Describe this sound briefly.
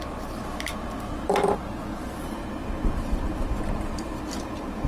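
Dry-erase marker writing on a whiteboard: a few short scratchy strokes.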